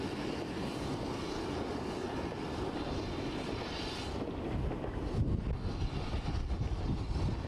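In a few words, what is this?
steam train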